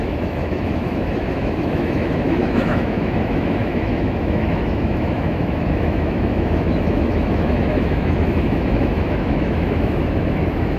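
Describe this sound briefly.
Steady low rumbling outdoor noise.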